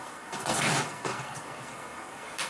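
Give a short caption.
Tools being handled and set down on a workbench.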